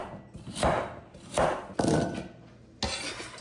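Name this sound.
knife chopping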